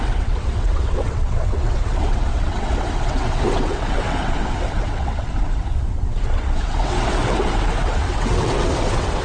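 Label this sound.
ocean waves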